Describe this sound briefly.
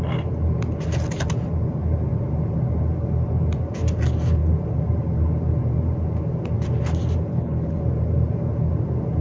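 Paper and packaging being handled during an album unboxing.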